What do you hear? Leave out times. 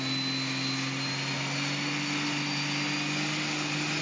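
A 6.7L Cummins inline-six turbo-diesel drag truck runs loud at the line.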